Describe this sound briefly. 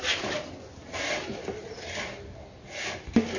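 Hands rubbing and mixing a coarse semolina, sugar and ghee mixture in a metal plate.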